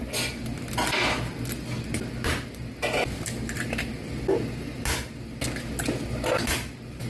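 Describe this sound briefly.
Scattered sharp taps and knocks as eggs are cracked into a bowl.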